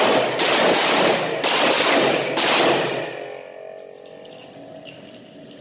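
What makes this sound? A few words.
gunshot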